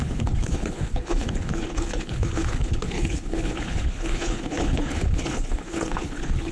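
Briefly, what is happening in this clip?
Mountain bike rolling down a loose gravel track, its tyres crunching over stones and the bike rattling with irregular clicks and knocks at every bump, over a low rumble of wind on the microphone.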